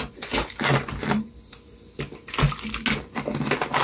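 A few short, scattered rustling and clicking handling noises, with quiet in between.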